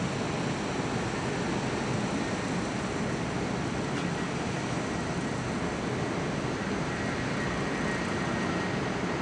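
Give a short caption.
Airbus A320 airliner's jet engines on final approach.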